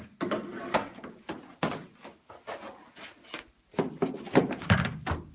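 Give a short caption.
Books stood on end as dominoes toppling one after another.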